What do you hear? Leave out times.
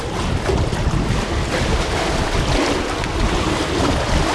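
Fast-flowing current rushing and swirling around a wader's legs, a steady loud wash with a low rumble buffeting the microphone.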